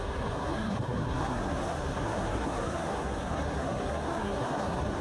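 Steady rumble and water rush of a glass-roofed river tour boat passing on the river, mixed with wind buffeting the microphone.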